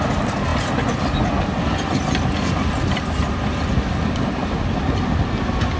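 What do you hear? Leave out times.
Heavy diesel construction machinery running steadily.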